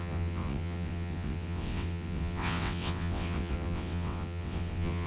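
A page of a glossy photobook is turned by hand, with one paper swish about halfway through, over a steady low rumble.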